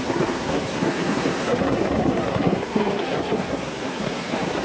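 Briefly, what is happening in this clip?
Heavy surf crashing and rushing continuously, mixed with strong wind buffeting the microphone.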